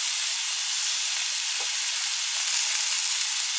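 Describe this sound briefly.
Zucchini slices sizzling in oil in a frying pan: a steady high hiss with a few faint ticks and pops scattered through it.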